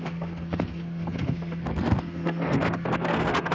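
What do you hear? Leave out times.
Motor of a small open boat running at a steady pitch while under way, with wind buffeting the microphone and frequent knocks of the hull on the water.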